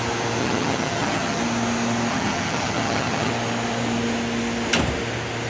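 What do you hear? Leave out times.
CPTM series 8500 electric multiple unit standing at the platform, its onboard equipment running with a steady hum of several constant tones.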